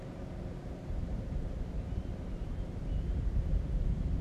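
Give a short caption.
A steady engine drone.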